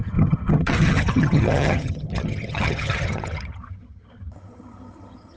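Knocks and thumps on a handheld action camera, then a loud splash about half a second in as the camera goes into the river. Water sloshes and churns around it for a few seconds, then the sound drops away to a faint outdoor background.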